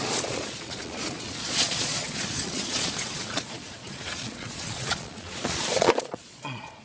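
Wind buffeting the microphone in gusts, dropping away suddenly about five and a half seconds in, over a steady high-pitched whine; a few clicks and knocks follow near the end.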